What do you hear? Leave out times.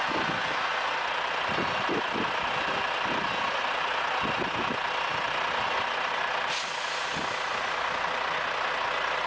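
Diesel engines of a convoy of heavy tractor units, a Volvo FH among them, running at low speed: a steady, dense engine and road noise.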